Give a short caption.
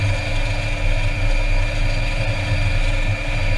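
Air Tractor 402B's turboprop engine idling on the ground, heard from inside the cockpit: a steady high turbine whine over a constant low drone.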